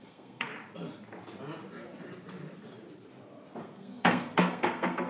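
Billiard balls clacking: a quick run of five or six sharp knocks in about a second, with a single click a little earlier and low voices murmuring around it.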